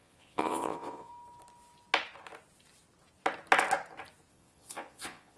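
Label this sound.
nuts in bowl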